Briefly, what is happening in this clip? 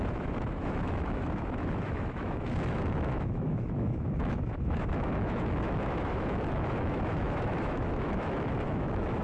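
Strong wind rush over the microphone of a moving motorcycle, with the rumble of the engine and road underneath; steady throughout.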